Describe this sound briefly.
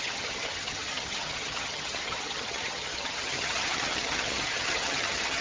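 Steady rushing of a muddy river in monsoon flood, with no breaks.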